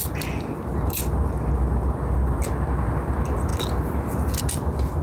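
A lighter clicked several times to relight a burnt-out hand-rolled smoke, with soft puffs as it is drawn on.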